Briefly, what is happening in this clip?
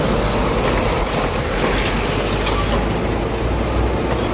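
Road traffic.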